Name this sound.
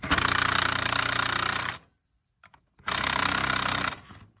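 power tool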